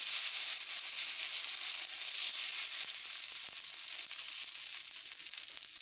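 Rice-and-urad-dal batter sizzling on a hot oiled tawa pan just after being ladled on and spread thin: a steady high hiss that slowly fades.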